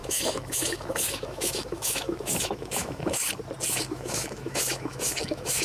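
A bull calf sucking milk from a feeding bottle's rubber nipple: rhythmic wet slurping, about two sucks a second.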